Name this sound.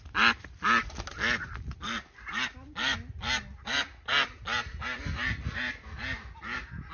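duck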